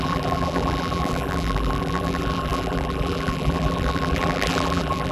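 Steady background din of a busy market food court, with a constant high-pitched hum running through it and a short hiss about four and a half seconds in.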